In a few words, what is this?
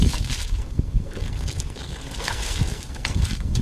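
fish splashing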